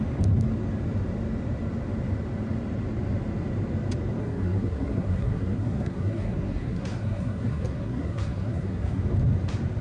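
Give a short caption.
Car cabin noise at freeway speed.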